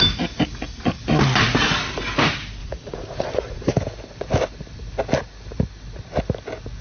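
Irregular knocks, bumps and rubbing from a phone camera being handled and repositioned close to the microphone, with a few louder thuds in the first half.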